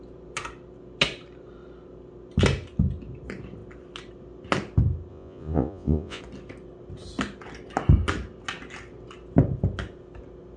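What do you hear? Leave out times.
Backgammon checkers clicking against one another and tapping down onto the board as they are handled and set out by hand. The clicks are sharp and irregular, some single and some in quick clusters.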